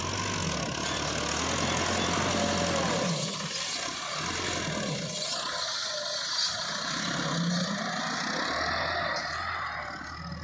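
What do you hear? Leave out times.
Tractor engines running, their speed and loudness rising and falling as a front-loader tractor works its bucket over a soil-filled trolley.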